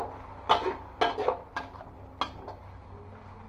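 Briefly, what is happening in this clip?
Metal spatula scraping and knocking against a wok as water spinach is tossed in a stir-fry, about ten sharp clanks at irregular intervals.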